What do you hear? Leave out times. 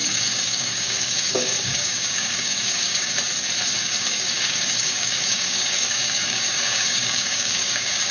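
Sliced bitter gourd frying in oil in an aluminium kadai, with a steady sizzle.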